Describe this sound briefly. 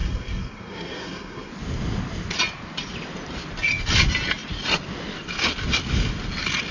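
A shovel scraping up hot coals and knocking against the lid of a camp oven: a run of irregular knocks and metallic clinks.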